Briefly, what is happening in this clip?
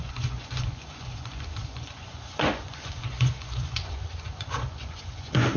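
Scattered clicks and light knocks of a screwdriver and small plastic and metal parts as the carburetor of an Echo CS-360T chainsaw is worked loose.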